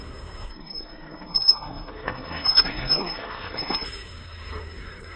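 Mountain bike rolling slowly down a steep rock slab: tyres crunching and rustling over grit and dry leaves, with sharper knocks from the bike about one and a half and two and a half seconds in. A thin falling squeal comes near the end.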